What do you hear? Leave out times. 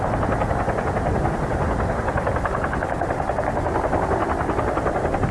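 UH-1J helicopter hovering: its single turboshaft engine and two-bladed main rotor give a steady, rapid chopping beat.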